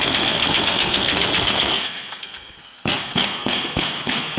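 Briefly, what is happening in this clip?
Shipboard heavy automatic weapons firing.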